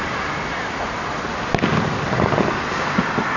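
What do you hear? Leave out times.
Distant aerial firework shells bursting.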